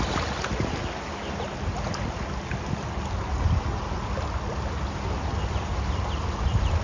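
Steady rush of flowing floodwater with a low rumble underneath and faint scattered ticks.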